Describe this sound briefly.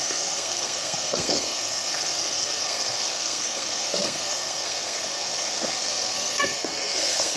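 Onion, tomato and chilli masala frying in oil in an aluminium pot, a steady sizzle, as raw potato cubes are added and stirred in with a metal ladle.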